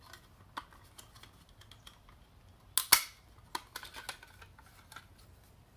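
Plastic seat heater module housing handled against a metal power-seat frame: scattered light clicks and taps, with a loud double click about three seconds in as it is pushed into place.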